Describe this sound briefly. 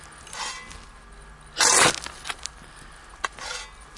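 Slow, heavy crunching noises.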